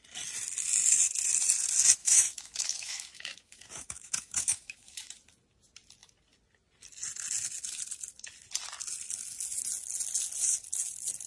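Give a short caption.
Snap-off utility knife blade cutting into a bar of soap: crisp scraping and crackling as it slices small cubes and scrapes off crumbly shavings.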